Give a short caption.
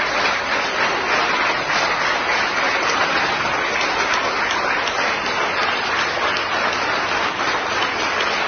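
A crowd of hospital staff applauding steadily, many hands clapping in one long, continuous ovation.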